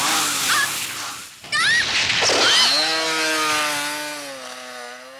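Motorcycle engine revving hard as the bike spins away with its rear wheel in dirt, then settling into a steady engine drone that fades as the bike moves off into the distance.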